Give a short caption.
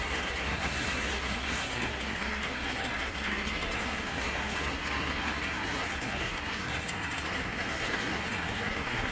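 Local bus heard from inside the driver's cab while driving.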